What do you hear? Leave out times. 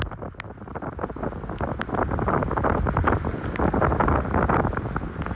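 Tropical-storm wind buffeting the microphone in heavy gusts while the camera rides in a moving vehicle.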